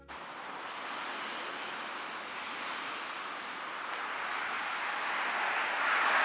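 Outdoor city street noise: an even rushing hiss of distant traffic that swells near the end.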